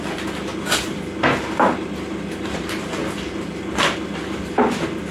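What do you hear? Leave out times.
A small kitchen hatchet (cleaver) chopping through stacked cabbage leaves onto a wooden cutting board: irregular chops, some much harder than others, with a steady low hum underneath.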